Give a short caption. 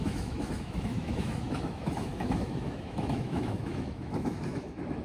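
Freight train's container wagons rolling past at speed, their wheels clattering in a steady rapid clickety-clack over the rail joints and turnouts.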